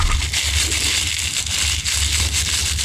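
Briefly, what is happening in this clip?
Salt being sprinkled by hand over pieces of raw rabbit meat on a plastic cutting board: a faint patter of small ticks and a soft hiss over a low steady rumble.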